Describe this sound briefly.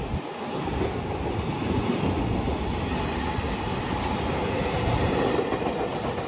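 JR Freight container flatcars running past on the rails at speed, a loud, continuous noise of wheels and wagons going through the station.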